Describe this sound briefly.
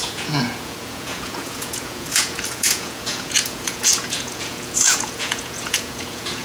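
Eating sounds: king crab leg shells cracking and snapping as they are broken and picked apart by hand, mixed with chewing and mouth sounds.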